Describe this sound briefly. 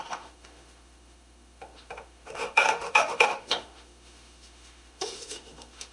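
Metal combination square and scriber clinking and scraping against a steel plate while a line is marked out, in several short bursts.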